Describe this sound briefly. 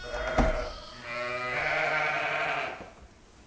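Sheep bleating repeatedly.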